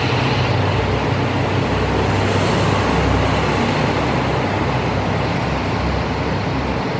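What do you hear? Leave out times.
Diesel engines of a JR Shikoku KiHa 185-series tourist railcar set running loud as the train pulls away, with a strong low engine drone.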